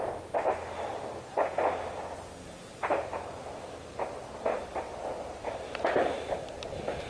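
A hiker's footsteps climbing wooden railway-tie steps strewn with gravel: a train of irregular short scuffs and crunches, roughly one or two a second.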